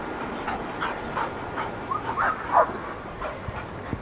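A search dog whining: a string of about eight short whines, each falling in pitch, coming roughly two a second.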